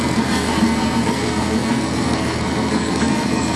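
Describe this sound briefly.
Cummins ISC straight-six diesel of a 1999 NovaBus RTS transit bus, heard from on board, running with a steady drone.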